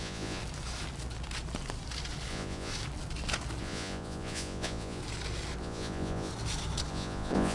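Dry sand and charcoal pieces being grabbed, squeezed and let run through the fingers: soft gritty crunching and trickling with scattered small crackles, and one sharp crack near the end.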